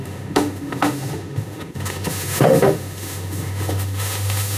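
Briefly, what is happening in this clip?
Unboxing handling sounds: paper, cardboard and plastic packaging rustled and vacuum parts picked up and set down, with scattered taps and knocks.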